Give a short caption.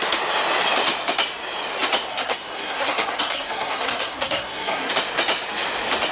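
Electric passenger train passing fast close by: a loud rush as the locomotive goes past.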